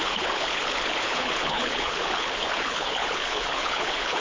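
Shallow creek water running steadily over gravel.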